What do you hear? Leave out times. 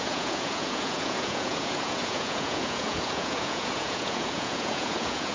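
Steady rushing of a mountain creek cascading down granite slabs at the head of a waterfall, a constant even white-water noise.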